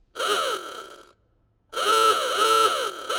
Sound effects > Vehicles
1930 Ford Model A horn, recorded on a Rode iXY at a vintage car display in New Zealand
antique, auto, horn, car, vintage